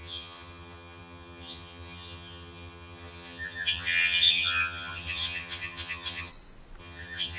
Hosmer Grove, Haleakala NP, Maui
Apapane (bird endemic to Hawaii) singing in tops of trees.